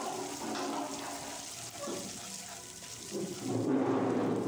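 Garlic and ginger paste sizzling in hot oil in a wok while a wooden spoon stirs it, the sizzle growing louder about three and a half seconds in.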